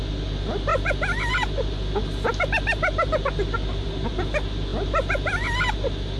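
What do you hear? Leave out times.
Spotted hyena calling.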